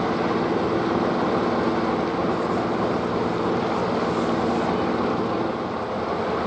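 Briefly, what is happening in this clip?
Steady low drone of machinery with a rushing, wind-like noise over it.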